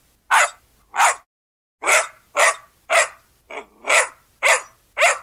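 A dog barking: about ten short, sharp barks, three in a row, then after a brief pause seven more at a steady pace.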